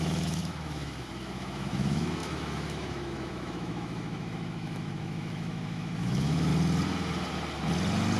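ZAZ-968M Zaporozhets' air-cooled V4 engine revving up and back down in four short swells as the car crawls through brush, running steadier between the second and third.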